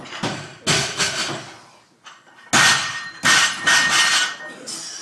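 Loaded Olympic barbell with bumper plates clanging and rattling in several sharp impacts. The loudest comes about three seconds in and leaves a ringing metallic tone.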